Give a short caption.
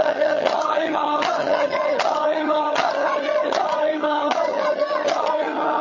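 A crowd of men chanting together while beating their chests with open hands in matam.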